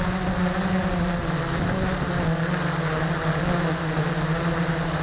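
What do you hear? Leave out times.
Blade 350QX quadcopter's four motors and propellers buzzing steadily in a hover, heard from the camera mounted on the drone.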